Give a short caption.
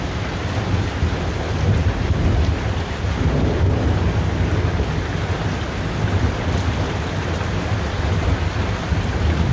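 Thunderstorm.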